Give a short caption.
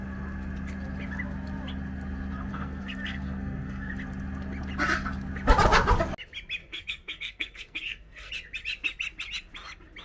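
Young ducks giving short squawks and peeps while feeding, their bills clicking and splashing in a tub of water.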